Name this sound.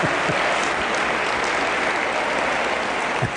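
applause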